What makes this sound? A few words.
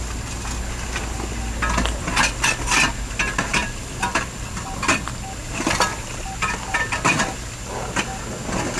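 ice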